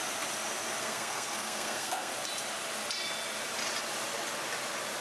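Chicken karahi sizzling in a steel wok over a high gas flame, a steady hiss, with a metal ladle scraping and clinking against the wok a few times.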